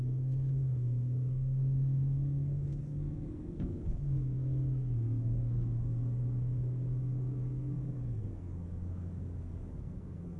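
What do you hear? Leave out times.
BMW E39 5 Series engine and road noise heard from inside the cabin: a steady low hum.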